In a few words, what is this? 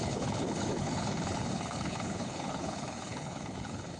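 rotavator engine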